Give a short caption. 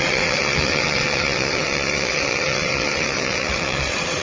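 A three-layer PE pipe extrusion line running: steady machine noise from its drives, pumps and fans, with a constant low hum.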